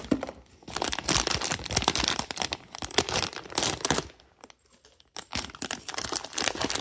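Foil blind-box pouch being torn open and crinkled by hand: dense, crackly rustling, with a pause of about a second near the middle.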